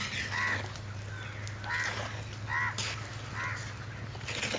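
Crows cawing, about four short caws, over soft scraping of a wooden spatula stirring thick jaggery-and-chana-dal filling in a clay pot, with a steady low hum underneath.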